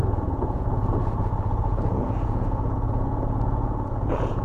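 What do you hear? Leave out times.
Motorcycle engine running steadily under load as it climbs a steep, rocky dirt track, with the heavy rumble of the ride.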